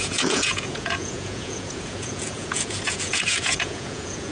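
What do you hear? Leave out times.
Dishes and eating utensils clattering and scraping in quick, irregular clicks while food is eaten from plates.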